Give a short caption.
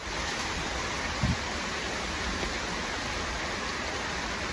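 Heavy rain pouring down as a steady, dense hiss.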